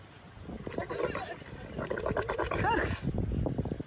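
Dromedary camel growling with a rough, gurgling rumble as a rider climbs onto it while it kneels, rising to a louder bellow about three seconds in.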